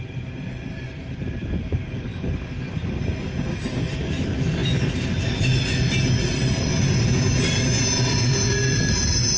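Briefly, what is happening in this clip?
Freight train rolling by, its wheels squealing with several high steady tones over a low rumble that grows steadily louder as it comes closer.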